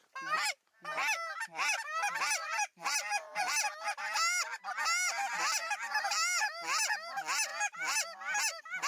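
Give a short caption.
A flock of geese calling, many short honks overlapping one another.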